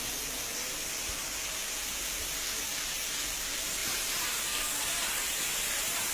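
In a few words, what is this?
pressure washer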